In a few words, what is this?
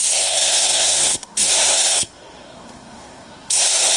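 spray gun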